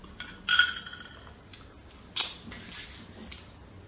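A metal spoon clinks against a glass mug of cappuccino, the glass ringing briefly after the second clink. About two seconds later comes a short, hissy rustle.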